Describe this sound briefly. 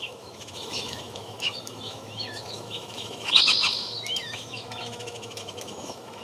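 Outdoor birdsong: several songbirds chirping and calling.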